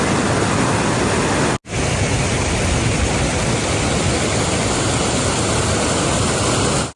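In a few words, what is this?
car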